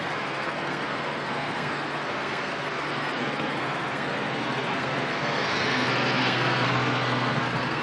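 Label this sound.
background noise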